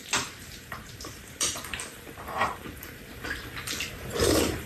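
Spoons clinking and scraping against a frying pan and bowls while two people eat, with small eating sounds between the clicks and one louder mouth sound about four and a half seconds in.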